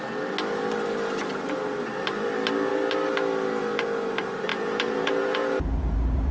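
Kitchen knife cutting down through a block of firm tofu, tapping the plastic cutting board about a dozen times at uneven intervals, over a faint steady hum.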